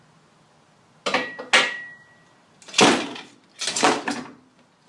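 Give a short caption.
Electric arc welding on steel.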